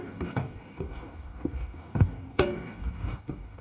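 Sledgehammer striking a large tractor tyre: dull thuds, one at the start and two more a little over two seconds in, about half a second apart.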